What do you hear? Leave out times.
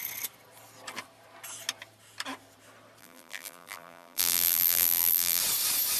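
Handheld electric rotary tool running at high speed with a small polishing wheel pressed against the steel tang of a knife blade, a steady high whine.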